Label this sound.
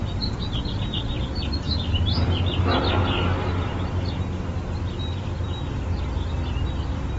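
birds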